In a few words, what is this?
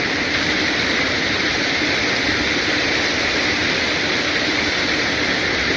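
flowing water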